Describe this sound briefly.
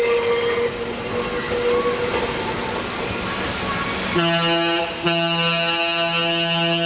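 Blackpool illuminated tram running past on its rails with a steady whine.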